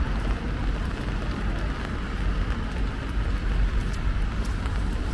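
Rain and road traffic on a wet street: a steady, even wash of noise over a constant low rumble, with scattered faint ticks.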